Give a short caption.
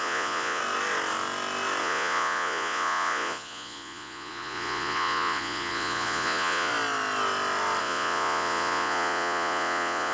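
Electric rotary polisher spinning a yellow airway buff against a polished aluminum truck wheel, its motor running at a steady speed under load while it works black polishing residue out of the rim with rouge.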